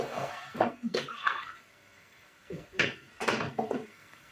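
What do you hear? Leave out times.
Metal spatula scraping and knocking against a wok while stir-frying greens, in irregular strokes with short pauses.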